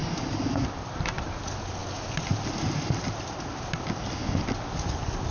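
Scattered sharp taps and clicks at irregular intervals, about six in all, over a steady outdoor background hiss.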